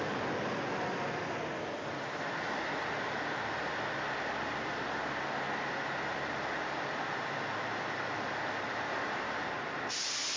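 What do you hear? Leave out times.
MPM rail maintenance vehicle running along the métro track, a loud steady mix of engine and wheel noise.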